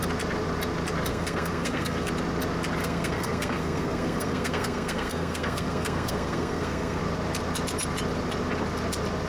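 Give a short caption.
An engine running steadily at idle, its low hum unchanging, with many short sharp clicks scattered over it.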